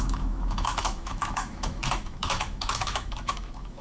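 Typing on a computer keyboard: an irregular run of quick keystroke clicks.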